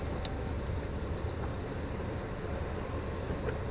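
Steady low rumble of a Daihatsu Move (L175) kei car's engine and tyres, heard from inside the cabin as it creeps along on wet pavement.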